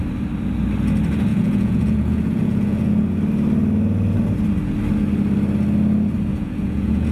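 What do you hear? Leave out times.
Turbocharged 2006 Harley-Davidson V-Rod (VRSCSE2) liquid-cooled V-twin running on a chassis dyno.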